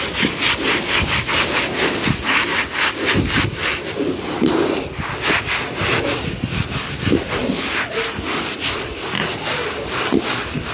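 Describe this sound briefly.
A work-gloved hand scratching a kunekune pig's coarse, bristly coat in repeated rubbing strokes, with a few short low pig grunts now and then.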